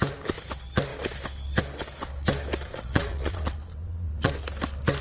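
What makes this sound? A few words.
toy gun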